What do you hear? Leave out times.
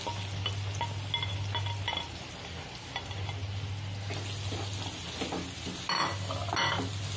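Chopped tomatoes, onions and cashews frying in oil and butter in a nonstick kadhai, stirred with a spatula that scrapes and clicks against the pan.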